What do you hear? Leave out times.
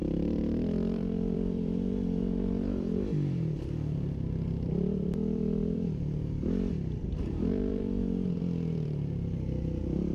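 2009 Yamaha WR250X's 250 cc single-cylinder four-stroke engine running, its pitch rising and falling again and again as the throttle is opened and closed on a dirt trail.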